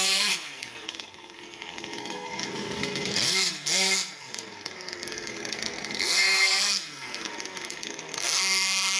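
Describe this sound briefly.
Large-scale RC buggy's small two-stroke engine revving hard again and again, rising in pitch with each throttle burst and falling back to a lower note between bursts as the car is driven about.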